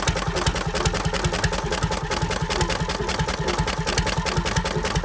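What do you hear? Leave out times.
Vintage two-stroke hot-bulb (semi-diesel) stationary engine running steadily, each power stroke heard as a distinct, evenly repeated beat.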